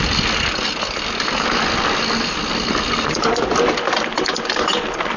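Mountain bike riding down a rough enduro trail: a steady rushing of tyres over dirt and wind. From about halfway through, a quick run of sharp clattering knocks comes from the bike as it rattles over bumps and rocks.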